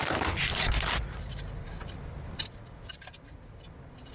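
Clear plastic packaging bag crinkling and rustling as it is handled and opened, loudest in about the first second, followed by a few faint clicks of plastic parts.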